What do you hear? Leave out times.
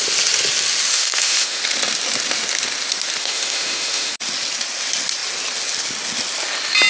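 Whole marinated rabbits sizzling over hot charcoal in an earth pit: a steady high hiss with scattered sharp crackles and pops from the coals.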